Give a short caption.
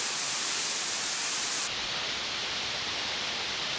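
Water cascading down the steps of a stone fountain into its pool.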